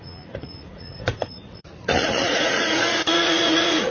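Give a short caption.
Clicks and knocks as a countertop blender's jar and blade base are fitted together.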